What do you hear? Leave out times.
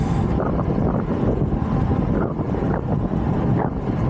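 Wind rushing over the camera microphone and steady road noise from a vehicle riding along an expressway at about 45 to 55 km/h. A few faint steady tones sit under the rumble.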